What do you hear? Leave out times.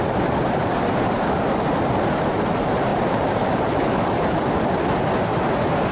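Engine and pusher propeller of an open ultralight flying boat running steadily in cruising flight. The result is a constant, unbroken noise mixed with wind rushing over the microphone.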